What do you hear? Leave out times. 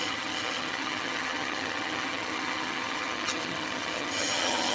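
Wood lathe running with a steady motor hum while a turning tool cuts the spinning wood blank, giving a scraping, hissing cut that swells and eases as the tool takes its passes.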